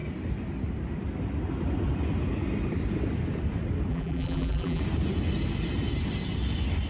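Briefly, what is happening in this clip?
Intermodal freight train's well cars rolling past close by.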